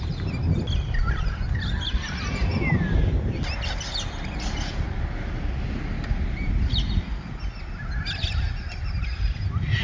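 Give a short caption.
Small birds chirping: many short, quick calls that glide up and down, scattered throughout, over a steady low rumble.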